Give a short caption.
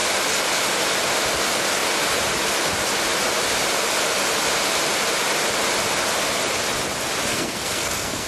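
Heavy rain pouring down in a storm, a steady loud rush, with strong wind buffeting the microphone.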